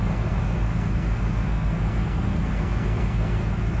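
Tour boat's engine running steadily with a low rumble while the boat is under way.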